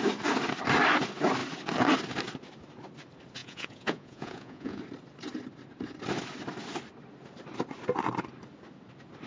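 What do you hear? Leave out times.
Paper towels crinkling and rubbing as greasy bicycle hub parts and the hub axle are wiped clean.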